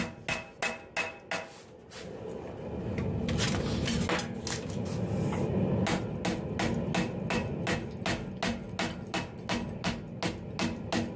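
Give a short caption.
Hand hammer beating red-hot 80CrV2 steel on a 66 lb cast steel anvil.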